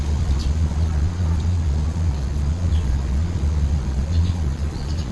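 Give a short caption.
Outdoor ambience: a steady low rumble with scattered short, high chirps from small birds or insects.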